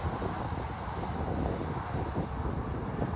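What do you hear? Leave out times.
Airbus A319 airliner's twin jet engines running at taxi power as it rolls past close by.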